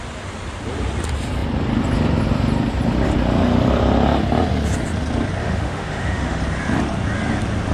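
Vehicle engines on a hairpin bend, led by an old jeep's engine passing close: a low rumble that swells from about a second in, is loudest around three to four seconds, then eases off as it moves away.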